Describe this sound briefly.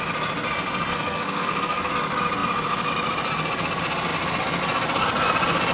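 Gmade GS02F Buffalo RC scale crawler driving over a dirt trail: its electric motor and geartrain whine steadily, the pitch drifting up and down as the truck speeds up and slows.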